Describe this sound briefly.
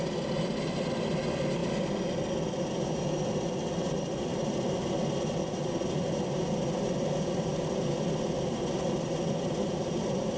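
Air Tractor AT-502XP's Pratt & Whitney PT6A turboprop running steadily on the ground, a loud engine sound with a high turbine whine.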